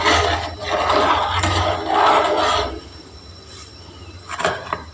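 Metal spoon stirring milk in an aluminium pot, rubbing and scraping against the pot in three strokes over the first three seconds, then a couple of light clicks near the end.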